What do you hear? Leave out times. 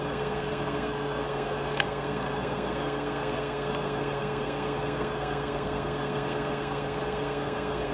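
Steady hum of an electric blower running on the workbench.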